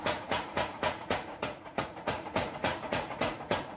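A 25 kg mechanical power hammer working, its ram striking in a steady, even rhythm of about four blows a second, each blow a sharp metallic hit with a short ring. The last blow, near the end, is the loudest.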